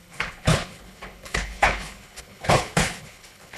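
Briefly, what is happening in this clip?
Boxing gloves smacking punch mitts in combinations: about eight sharp smacks, several of them in quick pairs.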